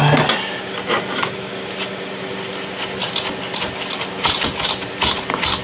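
Metal clicks and knocks as a Yoshimura RS2 exhaust muffler is fitted against its mounts on an ATV, with a quick run of clicks in the second half.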